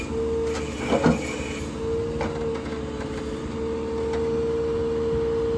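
Tractor-mounted backhoe at work: the engine runs steadily under load, with a steady hydraulic whine that comes and goes as the boom and bucket are moved. There is a short louder sound with a falling pitch about a second in.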